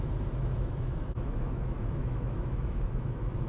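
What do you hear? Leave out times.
Cabin sound of an Infiniti G37S's 3.7 L VQ V6 cruising steadily at about 2,300 rpm and 70 mph, a constant engine-and-road drone with wind noise through the open sunroof.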